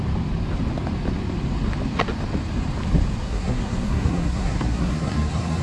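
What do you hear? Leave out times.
Outdoor street ambience with road traffic.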